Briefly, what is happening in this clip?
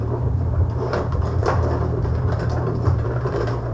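Rod hockey game in play: the metal rods sliding and twisting in their slots and the plastic players knocking against the puck and boards, in scattered irregular clacks and rattles over a steady low hum.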